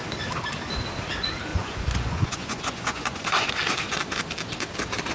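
A terry towel being patted and smoothed by hand, with soft rustling and a quick run of small scratchy clicks in the second half.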